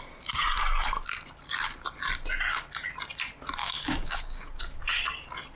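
Crunching and chewing of raw cucumber and iceberg lettuce close to the microphones: an irregular run of sharp, crisp crunches.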